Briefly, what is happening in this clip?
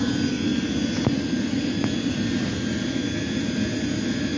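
ScotRail electric multiple unit running past along the platform: a steady rumble of wheels on rail.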